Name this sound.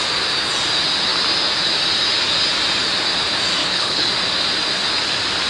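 ferro rod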